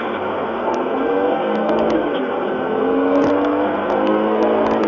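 Police car siren wailing, its pitch falling and then rising slowly over a few seconds, with the patrol car's engine and road noise beneath.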